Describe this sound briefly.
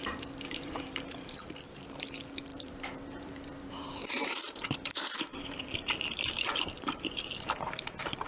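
Close-up eating sounds of thick noodles in spicy seafood noodle soup.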